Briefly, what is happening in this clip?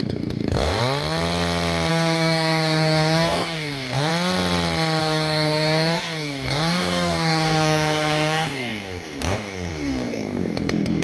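Husqvarna 281XP two-stroke chainsaw ripping a timber lengthwise along the grain at full throttle.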